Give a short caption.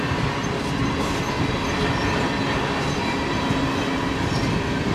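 Empty coal hopper cars of a freight train rolling past, a steady rumble of steel wheels on rail.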